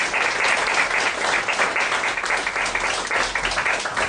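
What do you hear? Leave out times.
Audience applauding.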